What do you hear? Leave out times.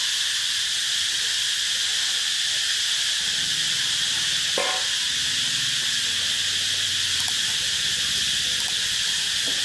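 Steady high-pitched insect chorus, like crickets or cicadas, with a couple of faint knocks.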